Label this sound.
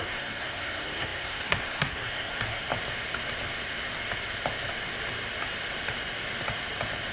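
clicks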